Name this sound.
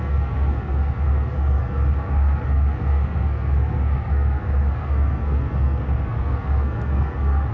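tug engine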